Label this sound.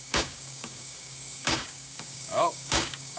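vacuum cleaner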